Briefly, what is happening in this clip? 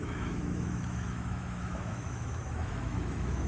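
Outdoor background.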